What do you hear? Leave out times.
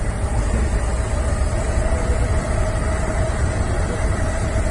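E233 series 5000 electric commuter train running, heard from the driver's cab: a steady low rumble of the wheels on the rails with a whine that rises slowly in pitch as the train gathers speed.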